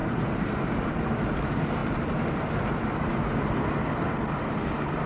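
Steady rushing noise of a car driving, heard from inside the cabin.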